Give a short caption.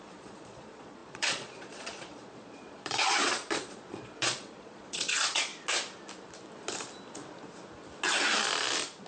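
Brown packing tape pulled off its roll to seal a cardboard box.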